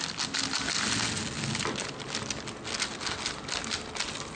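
A knife cutting through a cream-layered sponge cake resting on baking paper: irregular crinkling and crackling with many small ticks.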